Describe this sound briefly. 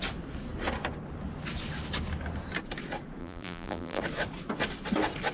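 Scattered, irregular knocks and clicks over a low background hiss.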